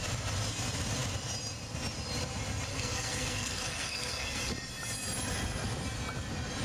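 Intermodal freight train of trailers on flatcars rolling past close by: a loud, steady rumble and rattle of the cars, with faint high-pitched squealing from the wheels on the rails.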